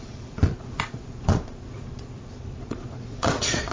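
Several short, sharp clicks and taps at irregular intervals, about six in all, from small hard objects being handled, over a faint low electrical hum.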